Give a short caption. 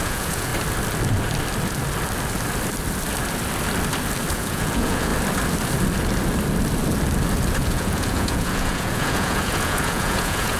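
Heavy thunderstorm rain pouring onto a paved road, with a low rumble that swells and fades and a few sharp knocks.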